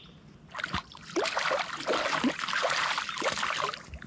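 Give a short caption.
A hooked brook trout thrashing and splashing at the water's surface beside a canoe as it is played in on a fly rod.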